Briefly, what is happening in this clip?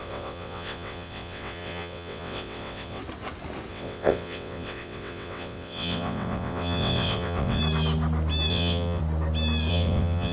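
A dog panting in quick, even breaths.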